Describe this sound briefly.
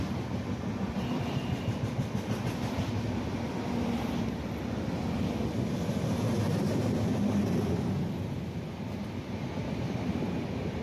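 An Indian Railways passenger train's coaches running past below, with a steady rumble of wheels on rails.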